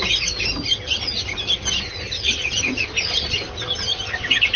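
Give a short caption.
Many caged songbirds chirping and calling over one another in short, overlapping notes.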